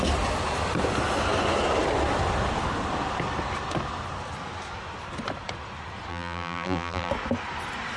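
Sharp plastic clicks and knocks as the black plastic cabin-filter cover on a Mercedes SL500's cowl is lifted off and handled: one strong knock about a second in and a quick cluster of clicks around seven seconds in. Steady road-traffic noise runs underneath.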